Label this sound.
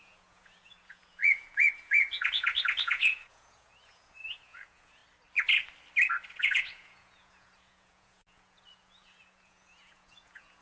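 bird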